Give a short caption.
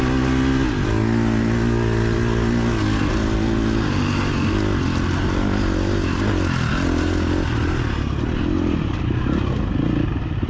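Dirt bike engine being ridden hard, its pitch rising and falling over and over with throttle and gear changes.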